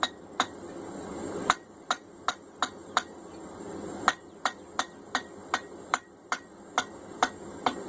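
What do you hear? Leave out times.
Hand hammer striking hot steel held in tongs on an anvil.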